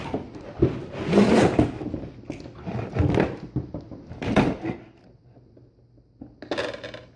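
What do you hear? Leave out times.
A cardboard toy box being opened and its packaging handled.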